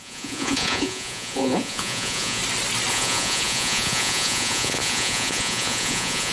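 Plantain slices deep-frying in hot oil with a steady sizzling hiss, as the slices are stirred in the pan. A sharp clink near the start is the loudest moment.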